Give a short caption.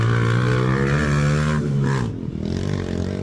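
Motorcycle engine of a racing tricycle revving hard.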